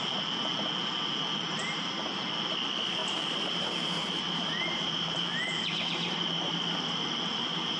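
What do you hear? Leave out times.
A chorus of calling frogs and insects: a steady high-pitched trilling, with stretches of faster pulsed trills and many faint short rising chirps.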